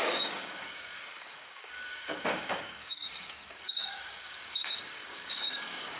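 Light metallic jingling and clinking recurs throughout, with a few short rustling swishes near the start and about two and a half seconds in.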